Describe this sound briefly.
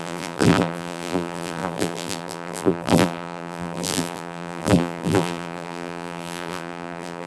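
Clear plastic storage cases being lifted out of a cardboard shipping box and stacked on a wooden table: a scattering of irregular knocks and clacks of plastic against wood and cardboard.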